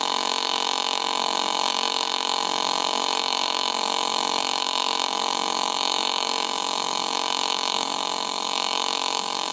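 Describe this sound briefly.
DC TIG welding arc from an HTP Independence 210 AC/DC running double pulse.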